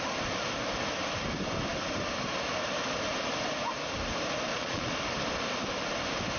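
Steady, loud rush of water falling over a low check-dam cascade, with a brief faint chirp about three and a half seconds in.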